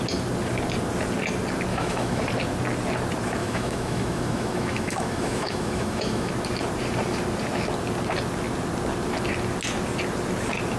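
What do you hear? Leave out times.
A person chewing a mouthful of burger with hash browns in it, close to the microphone: soft mouth noise with irregular sharp wet clicks.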